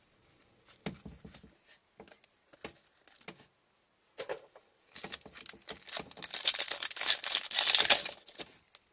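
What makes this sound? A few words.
foil wrapper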